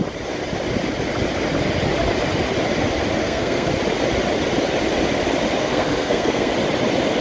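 Ocean surf washing up a flat sandy beach: a steady rushing noise.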